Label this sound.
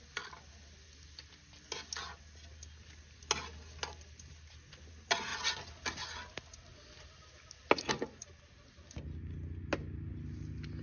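rooster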